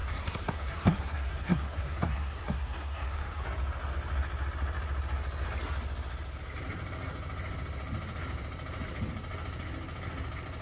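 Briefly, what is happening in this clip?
An engine running steadily at idle.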